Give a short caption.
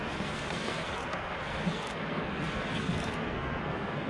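Steady wind rumbling on the microphone over open water, with a few faint ticks.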